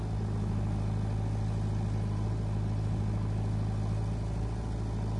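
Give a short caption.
Diesel engine running steadily as a JCB 3DX backhoe loader digs and loads soil into a tractor trolley.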